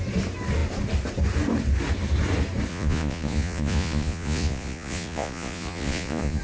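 A cloth rubbed back and forth over a car's painted hood, with dull low bumps from the panel and the hand-held phone. The wiping dies down about four seconds in, leaving a few faint knocks.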